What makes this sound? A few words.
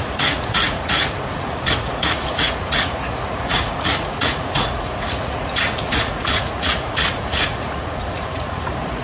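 hammer on anvil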